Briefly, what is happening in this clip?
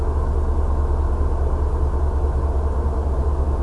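Steady low rumble of an MBTA commuter train of bilevel coaches slowing to a stand, heard from inside a stopped vehicle.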